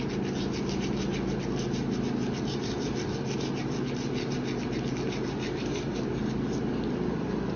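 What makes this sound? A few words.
toothbrush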